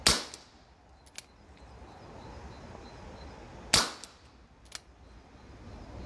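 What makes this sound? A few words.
air pistol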